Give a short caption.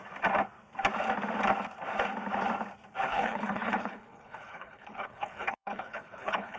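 Sewer inspection camera being fed down a sewer line.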